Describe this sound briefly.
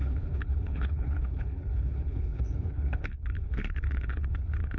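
Wind buffeting the microphone of a handlebar-mounted GoPro on a moving road bike, a steady low rumble mixed with tyre and road noise.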